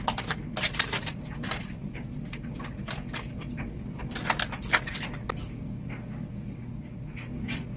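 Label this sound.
phone handling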